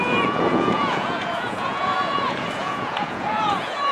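Several voices shouting and calling out over one another on a football field as a play ends in a tackle, with long, raised shouts rather than conversation.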